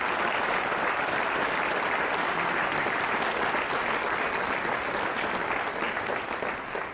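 Audience applauding in dense, steady clapping that dies away near the end.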